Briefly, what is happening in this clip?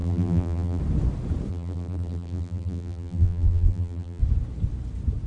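Thunderstorm: a thunderclap rolls away over steady rain.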